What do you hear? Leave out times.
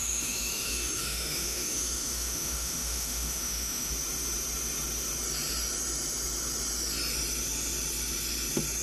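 Brazing torch flame hissing steadily as copper refrigerant tubing is brazed.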